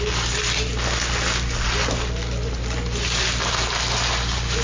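Rustling and crinkling of trading-card pack wrappers and cards being handled, in irregular short bursts.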